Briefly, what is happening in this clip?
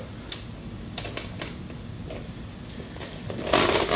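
Hands handling a motorcycle seat cowl with a selfie stick pushed through it: a few light clicks and taps.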